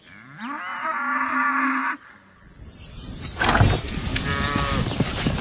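Cattle lowing: one long moo, its pitch rising and then held, ending about two seconds in. After a short gap, a steady high hiss with scattered clicks and a brief pitched call comes in.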